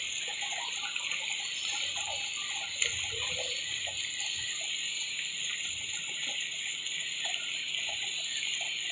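Pork mechado stew simmering in the pan: a steady hiss with faint, scattered bubbling. There is a light click about two and a half seconds in.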